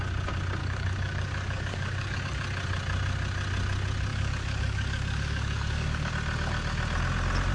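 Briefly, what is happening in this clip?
Land Rover Td5 2.5-litre five-cylinder turbodiesel in a Series 1 running at low revs.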